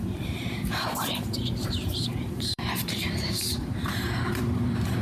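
A person whispering in short breathy bursts over a steady low hum, with a brief cut-out about two and a half seconds in.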